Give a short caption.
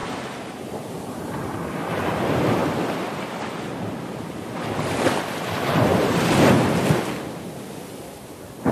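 Ocean surf.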